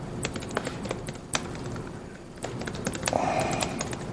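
Irregular keystrokes on a MacBook Air laptop keyboard, heard faintly, with a brief faint low sound about three seconds in.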